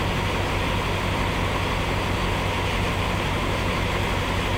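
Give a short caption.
Diesel engine of a stationary passenger train idling steadily, heard from a coach of the train.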